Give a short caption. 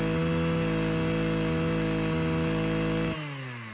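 Echo (Kioritz) 31cc two-stroke brush cutter engine running at high revs.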